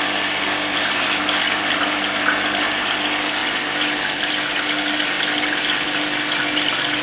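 Saltwater aquarium's circulation pump and filtration running steadily: a constant hum under an even hiss of moving water.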